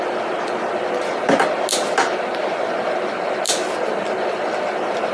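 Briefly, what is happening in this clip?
Small scissors giving about seven quiet, sharp snips at irregular intervals over faint room hum. They are clipping notches into the seam allowance of a curved armhole seam through the cotton and quilted-lining layers, so the curve will lie flat once turned.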